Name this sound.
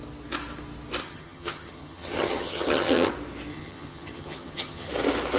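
slurping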